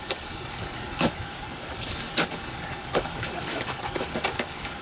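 A cardboard box being opened: the tape is cut and the flaps pulled apart, with scrapes, rustles and three sharp knocks spread over the first few seconds.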